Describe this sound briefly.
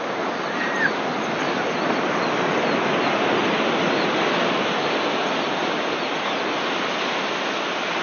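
Ocean surf breaking and washing up the beach in two long swells.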